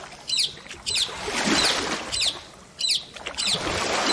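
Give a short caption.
Paddle strokes in the water from a stand-up paddle board.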